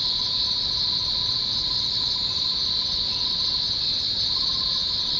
油茶園, 五城村 Yuchih Township - In the morning
Cicada sounds, Birds called, early morning
Zoom H2n MS+XY